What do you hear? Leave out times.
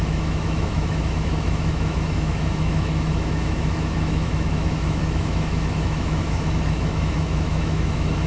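Steady low engine hum of an idling vehicle heard from inside its cab, with a constant low drone and rumble that does not change.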